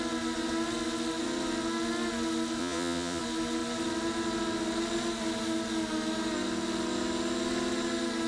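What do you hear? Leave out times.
Racing quadcopter's electric motors and propellers whining, recorded by its onboard camera; the pitch wavers up and down with the throttle.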